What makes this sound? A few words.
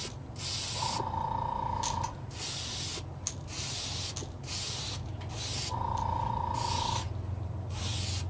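airbrush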